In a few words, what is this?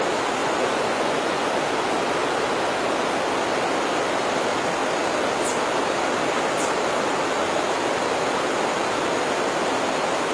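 noise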